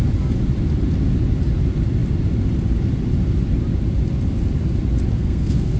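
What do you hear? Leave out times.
Cabin noise inside a Boeing 777-300ER on approach: a steady low rumble of engines and airflow heard from a window seat.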